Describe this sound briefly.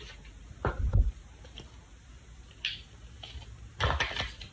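Hands handling iPhone packaging: scattered light taps and short paper-and-cardboard rustles.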